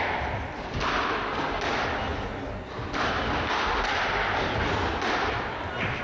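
Squash rally: the ball being struck by rackets and slapping off the court walls, about seven sharp cracks spaced half a second to a second apart, each ringing on briefly in the hall.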